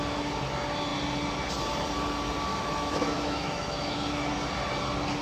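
Circular-saw sawmill line running: toothed saw heads cutting the sides of a squared log cant as a chain conveyor feeds it through. A steady, dense machine noise with a steady hum under it.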